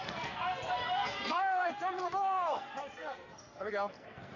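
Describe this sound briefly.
Basketball game sounds: a ball bouncing on the court amid many overlapping voices of players and spectators calling out and shouting.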